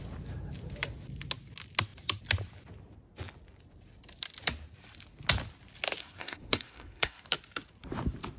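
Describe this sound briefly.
Dry dead branches and twigs being snapped and broken off by hand for firewood.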